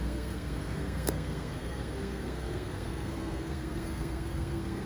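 Steady low rumbling background noise with a faint wavering hum, and one sharp click about a second in.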